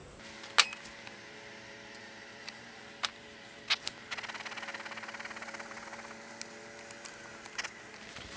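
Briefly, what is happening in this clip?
Honeybees humming steadily at an open hive, over sharp clicks and taps as plastic beetle traps and a bottle of trap oil are handled.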